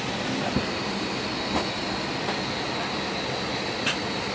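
Steady rushing cabin noise inside an Airbus A320 airliner, the air-conditioning and engine noise heard on board, with a thin high whine from about a second in and a few faint clicks.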